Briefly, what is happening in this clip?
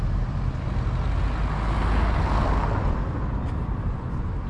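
Street traffic with a steady low rumble.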